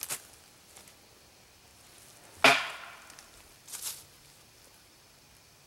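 A single loud wood knock about two and a half seconds in: a sharp crack of wood struck hard against a tree, with a short ring after it.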